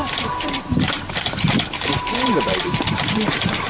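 Indistinct overlapping talk from several people, murmured rather than clear, running through the whole stretch.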